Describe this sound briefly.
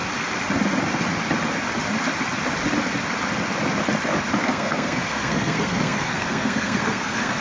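Creek water running steadily over a small rock-ledge cascade, a continuous even rushing.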